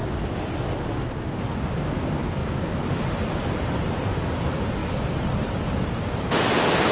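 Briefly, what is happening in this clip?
River whitewater rushing at a waterfall and rapids.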